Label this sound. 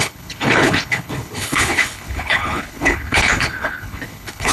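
renovation work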